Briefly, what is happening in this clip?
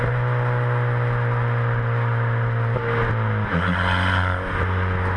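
Exhaust note of a Ford Fiesta ST180's turbocharged 1.6 four-cylinder through a Milltek non-resonated exhaust with a decat, heard at the tailpipes while driving.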